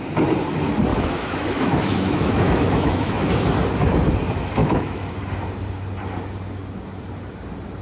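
Tobu Railway electric train running past, its wheels clacking over rail joints, loudest through the first half and then easing to a steadier rumble with a low hum.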